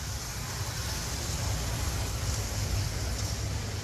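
Engine and road noise heard from inside the open rear of a songthaew (pickup-truck baht bus) on the move: a steady low rumble that grows a little louder over the first second.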